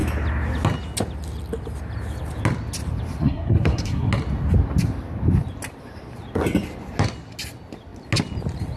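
A basketball bouncing and striking hard surfaces outdoors, giving a string of irregular sharp impacts about once a second, some with a duller thump underneath.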